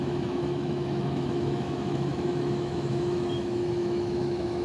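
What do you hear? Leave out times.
Heavy five-axle mobile crane's diesel engine running steadily as the crane drives slowly, a constant rushing noise with a held hum.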